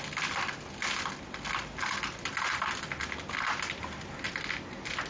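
Gritty sand-and-soil potting mix crumbled between the fingers and trickling into a plastic seed-tray cell, in irregular rustling, crunching bursts.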